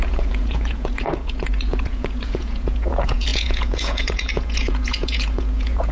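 Close-up eating sounds from beef marrow bones: many short wet mouth clicks and sucking slurps, with a thin metal utensil scraping and clicking inside a bone, over a steady low hum.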